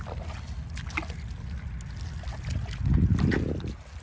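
Wind buffeting the microphone, a steady low rumble that swells into a stronger gust about three seconds in, with a few faint light clicks and ticks from the shallow muddy water around it.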